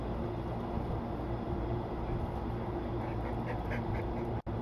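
Large drum fan running steadily with a low hum. A quick run of about five short, high squeaks comes about three seconds in, and the sound cuts out for an instant twice.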